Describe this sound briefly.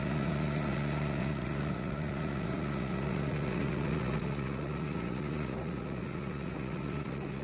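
Sterndrive engine of a 2002 StingRay 240LR (Mercury Bravo drive) running steadily under way, its pitch holding constant with no revving, over a hiss of water and wind.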